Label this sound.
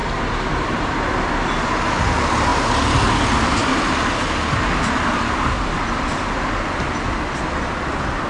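car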